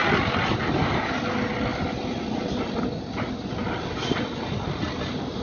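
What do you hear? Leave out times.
Steel scaffolding of an outdoor stage being put together: a few sharp metal clicks and knocks.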